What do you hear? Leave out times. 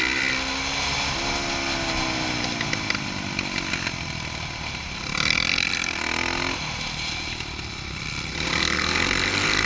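KTM 450 SMR's single-cylinder four-stroke engine, heard onboard, its revs repeatedly climbing and dropping as the bike is accelerated out of corners and backed off into the next.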